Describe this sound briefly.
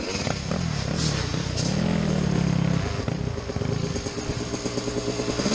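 Dirt bike engine under way on a trail, revving up and down with the throttle.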